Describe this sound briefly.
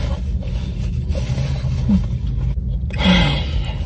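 A person chewing a mouthful of soft wrap with lettuce, giving faint, scattered mouth and crunching sounds over a steady low hum.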